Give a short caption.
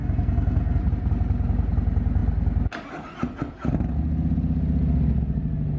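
Harley-Davidson Street Glide ST's Milwaukee-Eight 117 V-twin, stage 1 with a D&D 2-into-1 exhaust, running and revved a few times, its pitch rising and falling.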